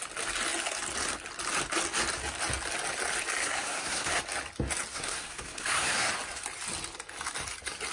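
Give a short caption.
Thin plastic wrapper sheets and a clear plastic bag crinkling and rustling as hands unwrap a pair of goalkeeper gloves, in uneven stretches with a few short pauses.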